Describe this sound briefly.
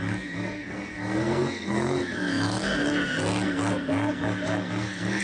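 Ford Mustang engine revving hard and repeatedly, its pitch rising and falling, while the rear tyres squeal and spin through doughnuts. The squeal swells with each burst of revs.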